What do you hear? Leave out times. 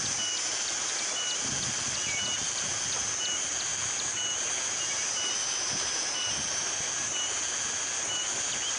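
Outdoor birdsong ambience: small birds calling in short notes repeated at an even pace, over a steady high-pitched hiss that slowly swells and fades.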